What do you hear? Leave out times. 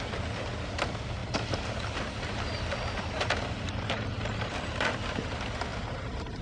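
Thin sheets of lake shore ice cracking and clinking together as the broken plates shift on the water. The cracks are sharp and irregular.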